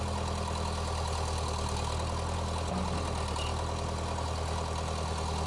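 Case 580E backhoe's diesel engine idling steadily, with one sharp knock about three seconds in.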